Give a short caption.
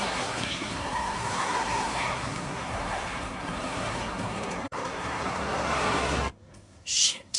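A taxi car accelerating hard: the engine revs with skidding tyres.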